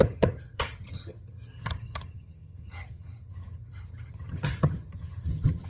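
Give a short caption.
Egg tapped repeatedly against the rim of a plastic mixing bowl to crack it.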